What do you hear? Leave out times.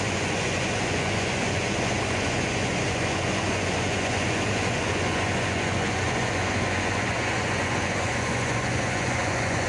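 Boat engine running with a steady low hum under a constant rush of noise, heard from on board at sea.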